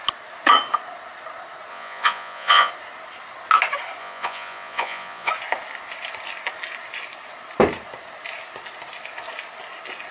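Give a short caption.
Small hand whisk stirring egg yolks, oil and milk in a glass mixing bowl, its wires ticking quickly against the glass, with scattered louder clinks.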